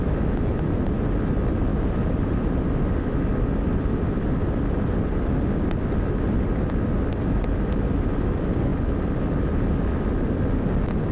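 Suzuki V-Strom SX 250's single-cylinder engine running flat out in sixth gear at a steady top speed of about 135 km/h, under heavy wind rush on the microphone from a strong headwind.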